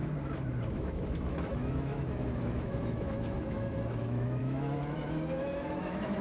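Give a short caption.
Citroën Saxo rally car's engine, heard from inside the cabin.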